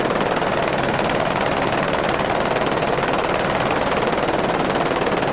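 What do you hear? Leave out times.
Steady rushing noise of a camera helicopter's rotor and engine mixed with wind.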